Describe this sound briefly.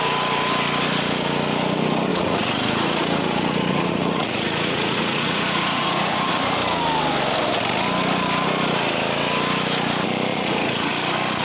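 Old riding lawn mower's small engine running under load, its speed rising and falling again and again as the mower is driven hard and popped into wheelies.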